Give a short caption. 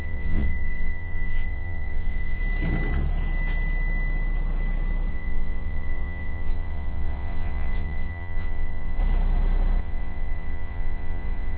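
Scania L94IB bus's DC9 five-cylinder diesel idling steadily, heard from the driver's cab, a deep constant rumble.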